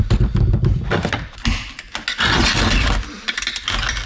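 A screwdriver prying apart a metal HVAC actuator housing, with metal and plastic parts knocking, clicking and cracking. Around two and a half seconds in there is a harsher stretch of scraping and cracking lasting most of a second.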